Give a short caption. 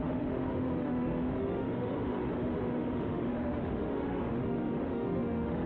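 Snowmobile engine running at speed, its pitch rising and falling with the throttle, over a dense rush of noise.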